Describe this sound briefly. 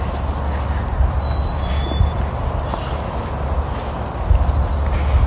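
Footsteps on a leaf-littered forest trail over a steady hum of distant highway traffic, with short high bird chirps a few times.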